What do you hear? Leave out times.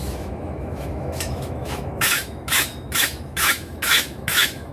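A single heavy hammer blow on hot steel at the anvil, ringing briefly.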